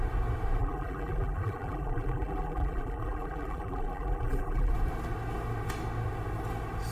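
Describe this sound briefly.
A steady hum of several held tones over a low rumble.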